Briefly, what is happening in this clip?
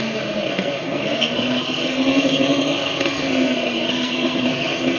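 Handheld jeweler's rotary tool with an abrasive cut-off disc running steadily, its hum sagging in pitch and climbing back a few times as the disc is pressed against 18k gold earring wire.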